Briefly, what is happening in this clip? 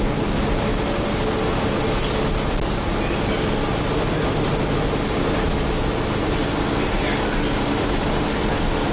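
Cabin sound of a New Flyer XDE40 hybrid city bus under way, with its Cummins L9 diesel and Allison EP40 hybrid drive running.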